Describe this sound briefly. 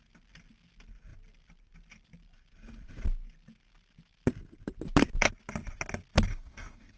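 Knocks and clattering inside a rally car's cabin as the crew move about to climb out after a rollover.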